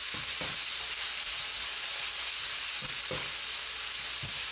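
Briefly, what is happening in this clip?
Blanched and drained brown mushrooms and red onion sizzling in oil in a nonstick frying pan over high heat, with irregular taps and scrapes of a silicone spatula stirring them.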